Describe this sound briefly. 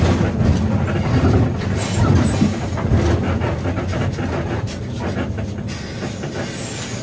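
Running noise of a moving bus.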